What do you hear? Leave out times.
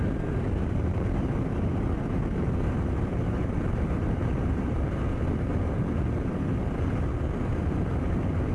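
Yamaha MT-03 parallel-twin engine with an aftermarket Paolucci exhaust, held at high revs under full throttle near top speed, under heavy wind rush on the microphone.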